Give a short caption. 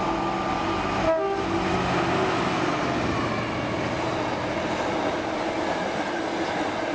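A Class 66 diesel locomotive passes close with its two-stroke engine working.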